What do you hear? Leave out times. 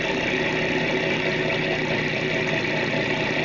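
Small thermoacoustic engine running: a steady mechanical whirr and rattle of its piston, crank and spinning flywheel, which also turns a tiny generator motor.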